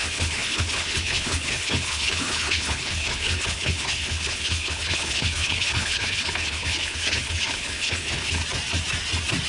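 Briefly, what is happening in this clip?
Abrasive rubbed by hand back and forth over a steel cleaver blade in quick, continuous strokes: hand sanding of the blade's flat.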